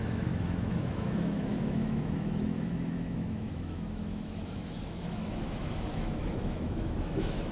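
A motor vehicle engine running steadily, a continuous low hum. A brief hiss comes near the end.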